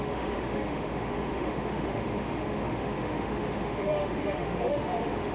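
Fire engine's engine and pump running steadily, a dense constant rumble with no breaks, with faint distant voices over it.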